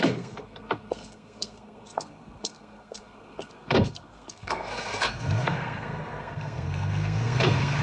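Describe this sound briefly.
Footsteps on a pavement.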